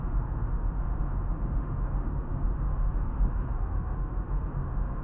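Steady road and engine noise of a car driving along, heard from inside the cabin: an even low rumble of tyres and engine under a broad hiss.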